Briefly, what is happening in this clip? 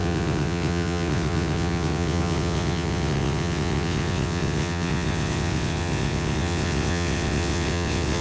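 Radial piston engine of a WWII-era single-engine propeller warbird, running steadily at low taxi power with a fast, even pulse.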